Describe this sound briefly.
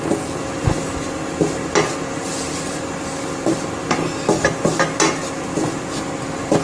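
Wooden spoon stirring and scraping flour roasting in ghee in a nonstick pan, the first stage of a white sauce. Irregular knocks of the spoon against the pan sound over a steady hum.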